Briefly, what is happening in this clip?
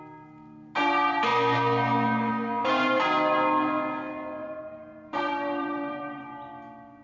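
Bronze church bells of an eight-bell concerto tuned in B-flat (Barigozzi, 1894), swung full-circle on wheels, sounding single strokes of different pitches at uneven intervals, about eight in all.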